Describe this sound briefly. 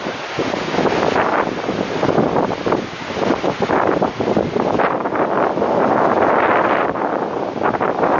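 Strong, gusty wind buffeting the microphone over the steady rush of surf breaking on a beach.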